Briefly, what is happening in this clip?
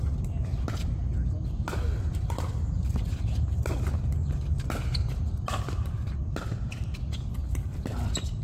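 Pickleball rally: sharp pops of paddles striking the plastic ball.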